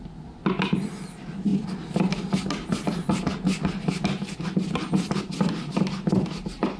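Screwdriver turning a white cover-plate screw into a plastic outlet wall plate: a run of irregular small clicks and scrapes. It starts about half a second in and stops shortly before the end.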